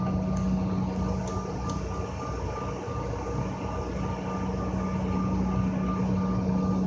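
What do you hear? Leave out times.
Cabin noise of a CRJ-700 regional jet taxiing: its rear-mounted GE CF34 turbofans running at low power give a steady low drone with two thin steady whines above it, over a constant rush of air.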